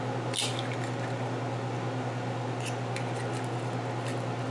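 A raw egg being cracked: one sharp tap of the shell about half a second in, then a few faint crackles of shell as it is pulled apart over the bowl, over a steady low hum.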